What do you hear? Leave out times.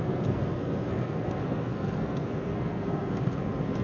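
Steady road and engine noise heard from inside a moving car's cabin: a low, even rumble with faint scattered ticks.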